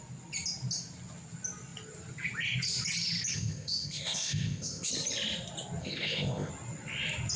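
Caged birds in an aviary, lovebirds among them, giving many short high chirps, sparse at first and coming thicker from a few seconds in.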